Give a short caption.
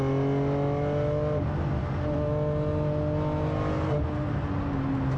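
A Porsche 911 Turbo S's twin-turbo flat-six racing under load, heard from inside the cabin. The engine note climbs in pitch as the car accelerates and drops back again several times.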